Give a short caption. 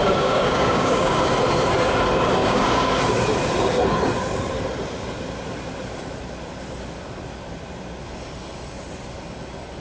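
Washington Metro 7000-series train pulling out of a station: its propulsion whine rises in pitch as it accelerates, over wheel-on-rail noise with regular clicks of the wheels over rail joints.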